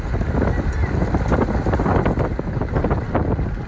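Jeep driving on a rough dirt track: a loud low rumble of engine and tyres on gravel, with wind buffeting the phone microphone.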